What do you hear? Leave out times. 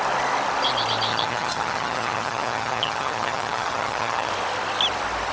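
Steady outdoor rushing noise with short high bird chirps scattered through it and a few quick trilled calls.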